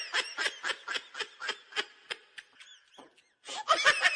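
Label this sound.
laughter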